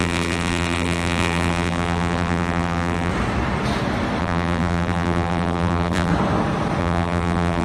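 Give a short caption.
Four-axis laser welding machine welding a steel motor stator core: a steady machine hum.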